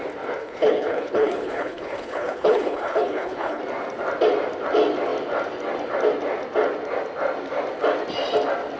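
MTH O-gauge C&O Allegheny 4-6-6-6 model steam locomotive's sound system chuffing in a steady rhythm as it pulls its train, over the rumble of wheels on the track.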